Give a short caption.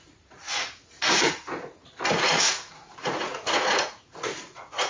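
Plastic toy dollhouse parts being handled.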